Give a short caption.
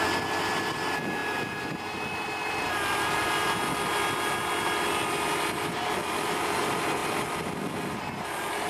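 TAFE tractor-mounted backhoe loader's diesel engine running steadily under load while the backhoe works, with a high whine that comes and goes.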